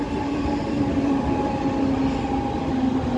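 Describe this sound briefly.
Mumbai suburban EMU local train running past.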